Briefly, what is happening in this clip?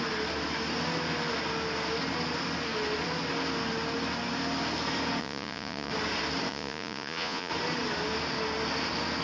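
Cat 340F UHD demolition excavator's C9.3 diesel engine and hydraulics working under load, a steady drone that wavers in pitch, over continuous cracking and clattering of concrete and brick rubble being pulled down and falling.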